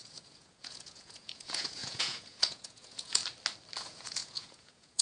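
Card game starter set's packaging being torn open by hand: irregular crinkling and tearing with short pauses.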